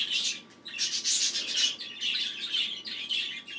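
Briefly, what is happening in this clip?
A young blue budgerigar chirping and chattering in rapid, high-pitched runs.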